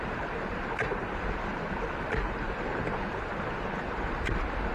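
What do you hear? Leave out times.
Sharp knocks of a tool striking wood, scattered and irregular.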